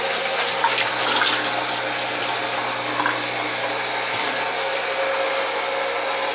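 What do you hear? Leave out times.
Water pouring steadily from or into a plastic gallon jug.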